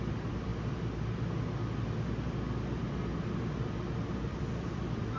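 Steady rumble of a Yokohama Municipal Subway 4000 series train running, heard from inside the passenger car.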